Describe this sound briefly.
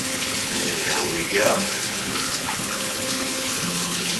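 Kitchen faucet running steadily onto a head of cabbage, the water splashing off the leaves into a stainless steel sink.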